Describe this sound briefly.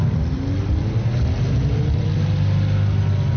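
Car engines running in a slow-moving queue, a steady low drone.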